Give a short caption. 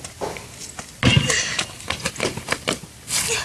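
Basketball bouncing on a concrete driveway.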